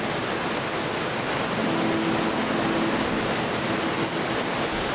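Waterfall's falling water making a steady, even rush.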